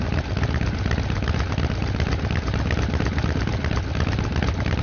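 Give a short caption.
Harley-Davidson Forty-Eight's air-cooled 1200 cc V-twin running steadily through Vance & Hines aftermarket exhausts: a deep, even stream of exhaust pulses with no revving.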